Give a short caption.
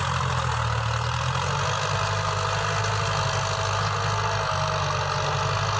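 Kubota M6040 tractor's diesel engine running steadily under load while it pulls a rotary tiller through dry soil, with a faint wavering whine above the engine hum.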